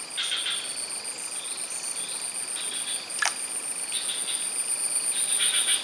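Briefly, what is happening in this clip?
Swamp chorus of insects and frogs: steady high-pitched insect trills with short pulsed calls repeating over them.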